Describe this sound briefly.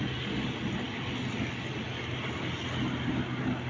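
GE GEK-class diesel-electric locomotive No. 4016 running steadily, with an even low engine hum.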